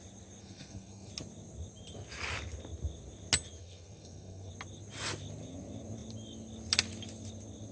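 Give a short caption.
Scattered metallic clicks and short scrapes from hands and pliers working barbed wire against a steel T-post.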